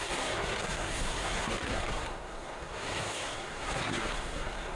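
Wind buffeting the microphone in gusts over a steady low rumble, swelling about two seconds in and again near four seconds.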